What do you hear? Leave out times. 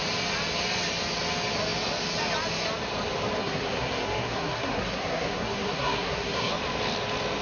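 Steady engine noise of fire-scene vehicles under indistinct background voices.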